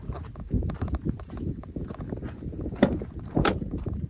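Footsteps on gravel, followed by two sharp clicks about three seconds in as a pickup truck's door is unlatched and swung open.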